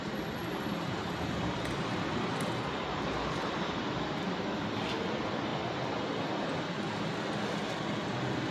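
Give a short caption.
Steady city street background noise, a low even rumble of traffic with no clear engine or motor tone.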